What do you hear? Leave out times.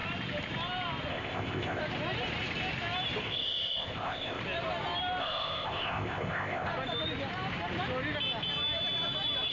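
Men's voices arguing in a busy street over traffic noise.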